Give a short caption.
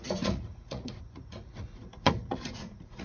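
Irregular scraping, rubbing and knocking as a fuel pump assembly and its hoses are worked by hand into the fuel tank opening.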